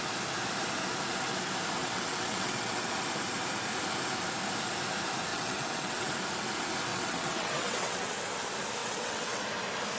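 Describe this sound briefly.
Steady, loud rushing hiss of a flame-spray metalizing gun's gas and air jet spraying metal onto a lathe-turned motor shaft.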